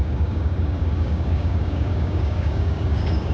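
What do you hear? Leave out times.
Diesel engine of a Hyster reach stacker running steadily, a deep even rumble, with a few short knocks scattered through it.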